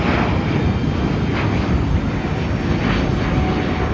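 Airbus A350-900's Rolls-Royce Trent XWB turbofans at takeoff power as the airliner climbs away: a loud, steady, rushing rumble with irregular swells of hiss.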